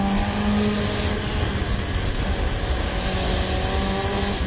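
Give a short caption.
Sport motorcycle engine running under way, its pitch slowly rising and falling with the throttle, over a steady rush of wind noise.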